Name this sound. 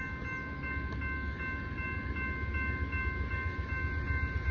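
train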